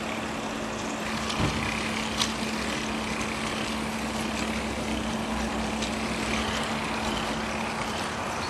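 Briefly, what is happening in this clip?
K'nex kinetic sculpture running: its small electric motor hums steadily while its 45 plastic gears turn with a continuous whirring clatter.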